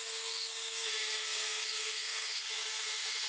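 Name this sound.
rotary tool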